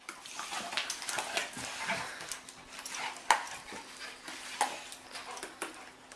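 A Weimaraner and a German Shorthaired Pointer play-fighting: irregular dog growling and scuffling, with two sharp louder sounds about three and a half and five seconds in, dying down near the end. It is rough play, not a real fight.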